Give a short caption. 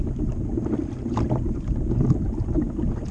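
Water slapping and lapping against a kayak hull as it rides a light chop, with irregular small splashes, under steady wind buffeting the microphone.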